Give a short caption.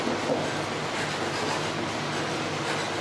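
Electric cotton candy machine running, its spinning head turning out sugar floss, with a steady motor hum and rattle.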